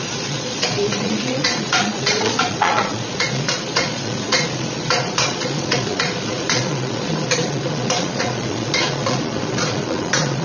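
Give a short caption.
Metal spatula scraping and knocking against a wok during stir-frying, over a steady sizzle of frying food.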